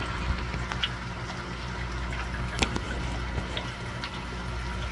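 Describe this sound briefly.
Aquarium water circulating: a steady trickle of water over a constant low hum, with scattered light clicks.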